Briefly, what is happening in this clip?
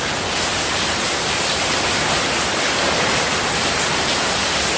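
Heavy rain falling steadily, with a stream of water pouring off the roof edge and splashing onto the courtyard floor.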